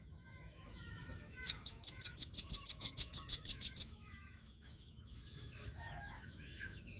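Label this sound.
nuthatch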